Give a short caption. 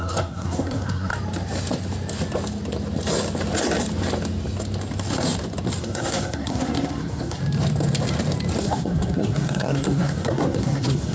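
Scissors snipping through packing tape and cardboard, with the box being handled in scattered clicks and scrapes. A rooster crows in the background several times.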